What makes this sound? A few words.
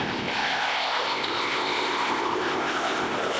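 jet airliner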